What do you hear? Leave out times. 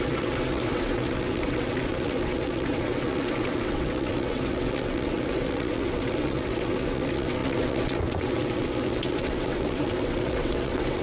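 Pork adobo boiling steadily in its soy-sauce and vinegar liquid in a covered pot, a continuous bubbling.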